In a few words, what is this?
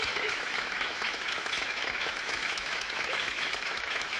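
applause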